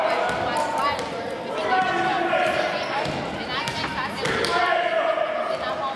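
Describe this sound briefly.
Voices of players and spectators calling and chattering through a youth basketball game in a gym, with a basketball bouncing on the hardwood floor now and then.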